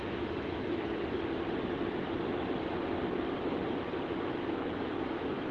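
Kärcher rollover car wash running, with its rotating side brush sweeping along the car's side. Heard from inside the cabin as a loud, steady, rushing noise.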